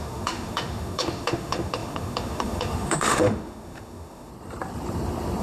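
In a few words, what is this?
metal parts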